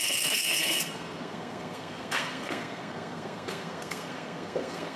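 Aerosol cleaner sprayed through its straw into a reamed valve guide bore of a Model T Ford engine block to flush out cutting oil: a loud hiss that stops about a second in. A few faint clicks and taps of handling follow.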